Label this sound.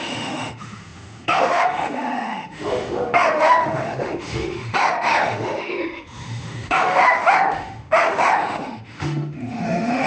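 dog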